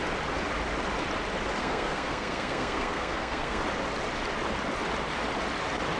Drava river, Slovenia - flux
from afar - powerful river flow
Starše, Slovenia, 7 October 2012